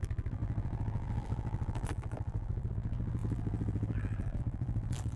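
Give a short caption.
An engine idling with a fast, even beat.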